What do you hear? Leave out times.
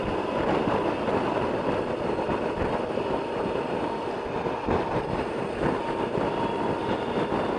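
Steady wind rush and motorcycle running noise on the move, picked up by a camera mounted on the motorcycle.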